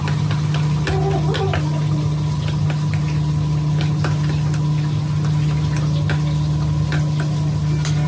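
Metal spoon stirring a thick chicken and mayonnaise sandwich filling in a ceramic bowl, the spoon clicking lightly and irregularly against the bowl over a steady low hum.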